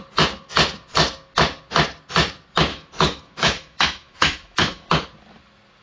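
Plastic-faced hammer tapping the new indexing cam of a Frankford Arsenal X-10 reloading press into its bearing: a steady run of about fourteen sharp taps, roughly two and a half a second, stopping about four and a half seconds in. The new cam is a tight fit in the bearing and has to be driven in.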